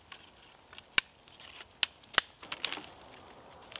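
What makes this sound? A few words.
hand saw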